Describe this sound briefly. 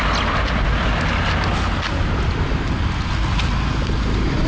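A feeding flock of feral pigeons flapping and clattering their wings as birds take off and land, over a low steady rumble.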